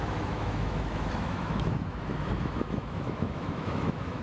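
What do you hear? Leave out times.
A classic convertible cruising slowly by in city traffic, with a dense, steady low rumble of engine and road noise.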